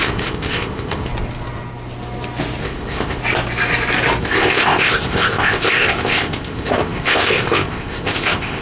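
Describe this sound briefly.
A Sphynx kitten clawing and pawing at a paperback book on a hard floor.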